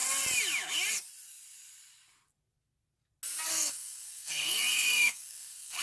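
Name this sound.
rotary tool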